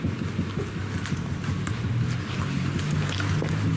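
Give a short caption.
Pembroke Welsh corgi puppies play-biting with low, rumbling growls, over scattered light ticks and scuffles of paws on the wooden floor.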